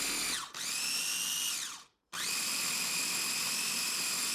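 Mini electric food processor pulsed in short runs: its motor whine spins up, holds steady and winds down, three times. The blade is chopping parsley, garlic, capers and cornichons to a fine, relish-like sauce.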